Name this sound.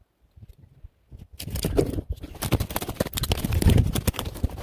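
footsteps in snow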